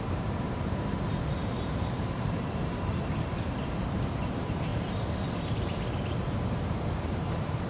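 Steady, high-pitched drone of insects calling without a break, over a low background rumble.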